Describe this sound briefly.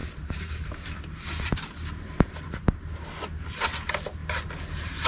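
Hands handling and turning a National Panasonic transistor radio: fingers rubbing and scraping on its case, with scattered light knocks and clicks, a few of them sharper, over a steady low hum.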